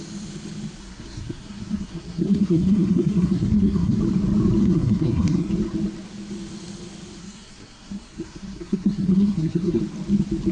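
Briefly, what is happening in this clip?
Scuba diver's own breathing heard underwater.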